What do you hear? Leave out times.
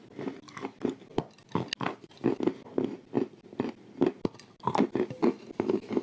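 Close-miked chewing and biting of shortbread cookies spread with clay paste.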